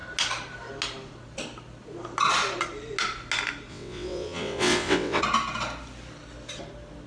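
Metal spoon scraping and clinking against an oval ceramic serving dish and a stainless steel rice bowl, a run of sharp clinks and scrapes, the loudest about four and a half seconds in.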